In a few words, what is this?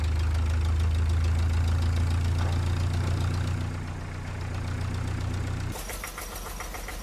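tractor engine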